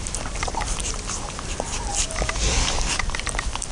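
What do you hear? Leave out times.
Two-week-old lurcher puppies suckling at their mother's teats: a steady run of small wet clicks and smacks, with a couple of brief, faint squeaks.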